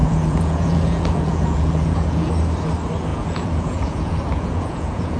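Low, steady engine hum with a humming tone that fades out about three seconds in, leaving a lower rumble.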